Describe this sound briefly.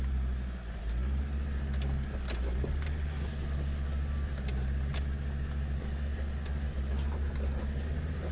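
Land Rover Discovery 2 Td5 five-cylinder turbodiesel engine running with a steady drone, heard from inside the cabin while driving over a rough rocky track.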